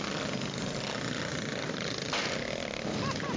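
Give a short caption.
A pack of small-engined scooters and mini bikes running and revving together, with many engine notes rising and falling over one another.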